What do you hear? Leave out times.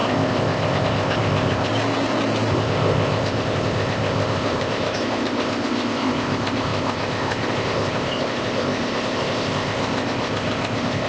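Large crawler bulldozers' diesel engines running loud and steady under load, with a strong low drone.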